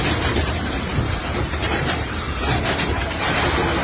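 Large structure fire burning, a loud steady rumbling roar with scattered sharp crackles and pops from the burning houses.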